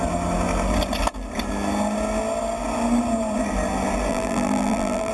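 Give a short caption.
Rally car engine at racing speed, heard from inside the cabin, its pitch rising and falling over and over as the driver works the throttle and gears.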